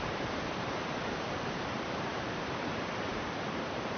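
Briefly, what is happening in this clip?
Rushing river rapids below, a steady wash of water noise that eases off slightly as the far bank is reached.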